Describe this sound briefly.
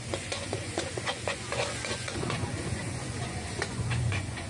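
Metal ladle scraping and clanking against a wok as minced pork with chillies and garlic is stir-fried without oil, over a steady sizzle.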